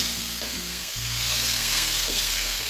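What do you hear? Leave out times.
Goat meat sizzling as it fries in a wok, stirred with a long metal spoon that scrapes and clicks against the pan now and then. The hiss swells and eases as the meat is turned.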